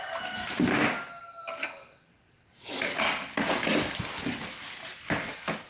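A stand mixer's stainless-steel bowl and attachments being handled: a loud metallic knock about a second in with a brief ring, then rustling handling noise with several small clicks.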